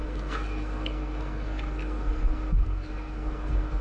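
A person chewing a mouthful of chicken close to the microphone, with soft low thumps of the jaw, loudest a little after halfway through.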